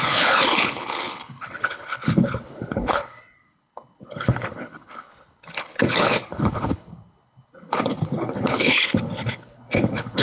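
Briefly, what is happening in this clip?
BioLite CampStove burning wood with its fan running.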